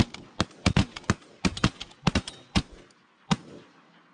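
A rapid, uneven volley of shotgun blasts from several guns, about a dozen shots, some only a fraction of a second apart, ending about three and a half seconds in.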